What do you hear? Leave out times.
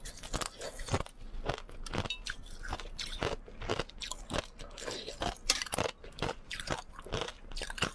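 Thin, brittle frozen milk ice being bitten and chewed close to the microphone: a fast, continuous run of crisp crunches and crackles, with small cracks as shards are snapped off by hand.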